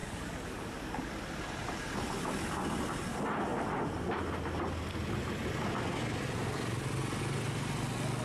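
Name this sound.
crane engine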